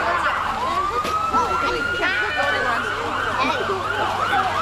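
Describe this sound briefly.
A siren sounding continuously: a fast warble.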